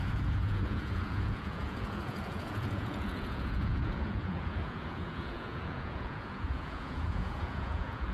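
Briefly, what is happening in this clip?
Steady road traffic noise, with a low rumble that swells and fades now and then.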